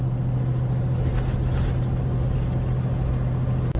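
Semi truck cab at highway speed: a steady low engine drone over road noise. The drone cuts off abruptly with a brief dropout just before the end.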